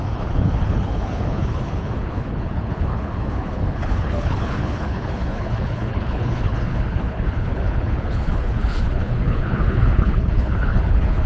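Outdoor city street ambience: a steady low rumble, getting a little louder in the last few seconds, with faint higher sounds near the end.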